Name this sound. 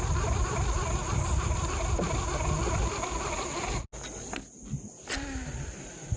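insects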